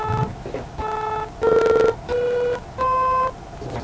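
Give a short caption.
Soft viola da gamba string stop of a Létourneau pipe organ.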